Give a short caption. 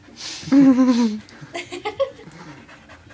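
Dogs at play.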